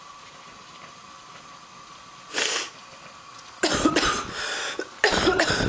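A person with a cold draws a quick sharp breath, then sneezes loudly twice, about a second and a half apart.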